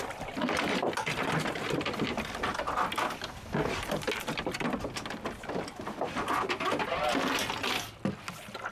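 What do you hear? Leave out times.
Irregular splashing and knocking: water slapping around a small boat's stern and dive gear being handled on deck.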